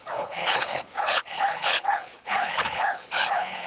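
Brindle pit bull–type dog barking repeatedly, about two barks a second. It is excited barking in prey drive at a bite tug, not threat barking, by the trainer's account.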